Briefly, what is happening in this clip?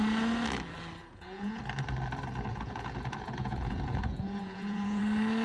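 Modified Audi SQ5's turbocharged V6, running through a catless downpipe and Integrated Engineering cat-back exhaust, accelerating hard. The engine note climbs through each gear and drops at each upshift, repeating several times, with brief lulls between pulls.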